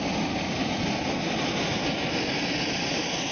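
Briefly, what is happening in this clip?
Model jet turbine of about 30 kg thrust in a large radio-controlled Mirage 2000, running at taxi power. Its high whine rises in pitch early on and holds steady.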